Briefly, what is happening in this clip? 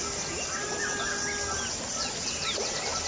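Jungle ambience.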